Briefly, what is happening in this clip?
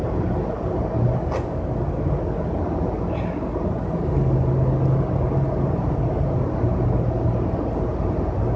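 Steady low rumble and drone of a moving passenger vehicle's cabin, heard from inside.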